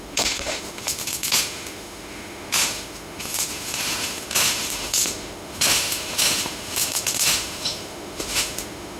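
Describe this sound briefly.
Machete chopping brush and saplings.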